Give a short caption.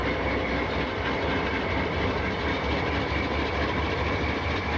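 Diesel freight locomotives running close by, green BN units and a BNSF Warbonnet GE Dash 9: a steady, loud engine drone with humming tones.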